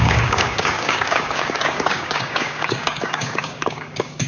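Audience applauding, the clapping thinning out and fading away over a few seconds.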